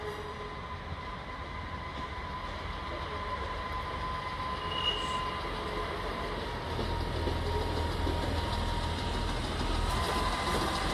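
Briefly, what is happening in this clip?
Diesel multiple-unit passenger trains moving slowly through a station.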